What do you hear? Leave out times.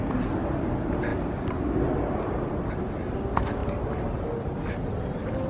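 Insects chirring steadily in woodland, over a low rumble.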